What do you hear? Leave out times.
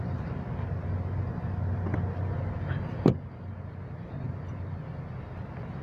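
A car engine running steadily with a low hum.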